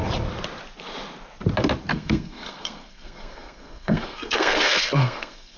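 Several sharp knocks on the kayak, then about half a second of splashing past the middle as a hooked fish thrashes at the surface while it is netted beside the kayak.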